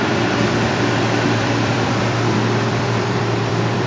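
Gakunan Railway 7000-series electric railcar standing still, its onboard auxiliary equipment giving a steady low hum with a few fixed tones above it.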